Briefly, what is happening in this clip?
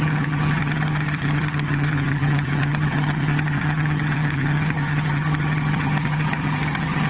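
Motorcycle engine running steadily at cruising speed, with wind and road noise.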